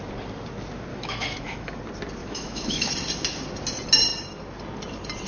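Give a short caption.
Scattered light clinks of cutlery, plates and glasses over a low steady background: restaurant dining-room clatter.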